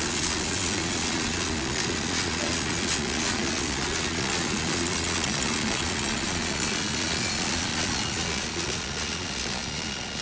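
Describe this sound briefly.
Loaded Herzog ballast hopper cars rolling past: a steady rumble and clickety-clack of steel wheels over the rail.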